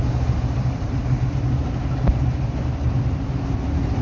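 Yamaha outboard motor running steadily on a river boat, with a rush of wind and water over it. A single short knock sounds a little past halfway.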